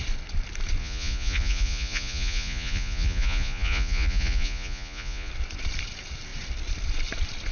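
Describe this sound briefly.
Mountain bike ridden fast down a dirt singletrack: wind buffeting the camera microphone and tyres rolling over the dirt, with frequent sharp clicks and rattles from the bike jolting over the rough trail.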